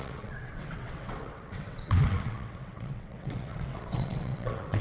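Basketball bouncing on a hardwood gym floor during play, with the loudest bounce about two seconds in and more near the end. Short high squeaks of sneakers and footsteps on the floor come in between, echoing in the large gym.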